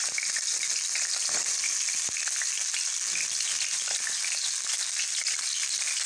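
Pieces of pointed gourd (parwal) sizzling in hot mustard oil in a kadhai, just dropped in to fry. It is a steady hiss scattered with small crackles and pops.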